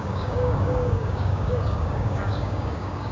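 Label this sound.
thunder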